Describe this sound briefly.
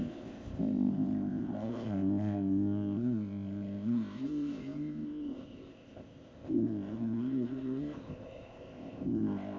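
Dirt bike engine revving up and down again and again as the throttle is opened and closed, with a few short lulls where the throttle is shut off.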